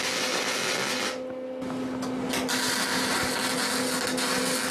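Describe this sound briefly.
Arc welding on a steel bracket.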